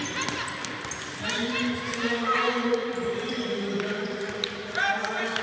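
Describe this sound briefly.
A basketball bouncing on a gym floor with many short knocks, among overlapping voices that echo in a large hall.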